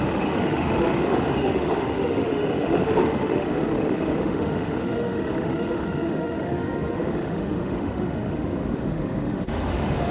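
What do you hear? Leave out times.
New York City subway trains, R142/R142A cars, rumbling over the rails with a thin motor and wheel whine. One train pulls out of the station.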